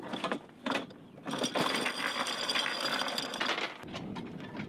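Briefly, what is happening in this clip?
Light anchor chain rattling out over the bow as the anchor is dropped: a few clicks and knocks.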